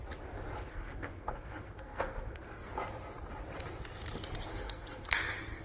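Fingers rubbing and pushing speaker-box carpet into a cut hole in an MDF box, making light scratching. Near the end a sharp click, then a heavier thump.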